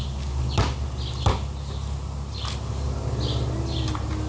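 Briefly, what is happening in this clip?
Basketball bouncing on asphalt.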